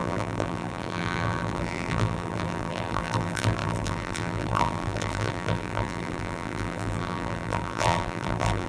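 Hard plastic toys clicking and knocking together as a toy excavator is handled and set onto a toy dump truck's plastic bed: scattered light clicks, with one sharp knock about seven and a half seconds in. A low steady hum runs underneath.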